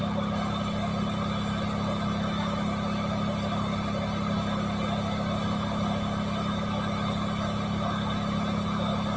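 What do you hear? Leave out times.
Hot-air rework station blowing steadily, a constant hum and hiss, as it heats the replacement eMMC chip to reflow its solder onto the Redmi 2 board.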